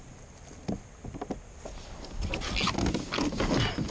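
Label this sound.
kayak handling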